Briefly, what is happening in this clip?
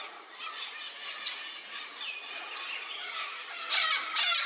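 Vinaceous-breasted parrots (Amazona vinacea) calling.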